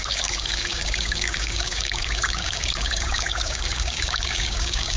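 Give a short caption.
Mountain-stream water splashing and pouring over a small waterfall: a steady, even rush dotted with constant small splashes.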